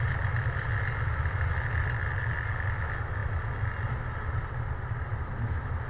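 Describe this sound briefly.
Diesel-hauled freight train receding down the line, a deep rumble of its engines and wagon wheels fading slowly.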